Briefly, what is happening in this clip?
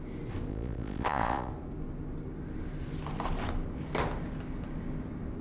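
Handling noises at a table: a few brief rustles and soft knocks.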